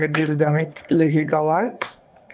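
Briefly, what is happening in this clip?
Typing on a computer keyboard.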